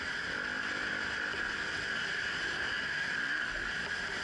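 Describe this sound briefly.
Enduro dirt bike's engine heard close up from the rider, revs rising and falling repeatedly as it is ridden along a dirt track, over a steady high-pitched hiss.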